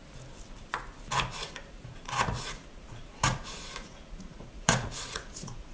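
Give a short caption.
Kitchen knife cutting fresh ginger root on a wooden cutting board.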